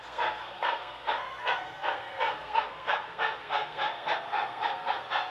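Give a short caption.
Model ACL R-1 4-8-4 steam locomotive departing.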